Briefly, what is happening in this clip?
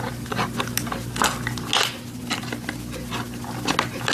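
Toy packaging being cut with scissors and handled.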